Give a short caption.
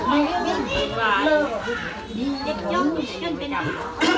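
Several people talking over one another at once.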